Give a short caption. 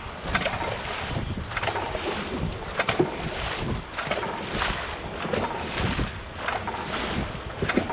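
Dragon boat crew paddling in rhythmic strokes.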